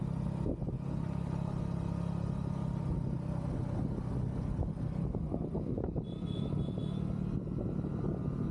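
Small commuter motorcycle engine running at a steady cruise, heard from on the bike, with wind rushing over the microphone.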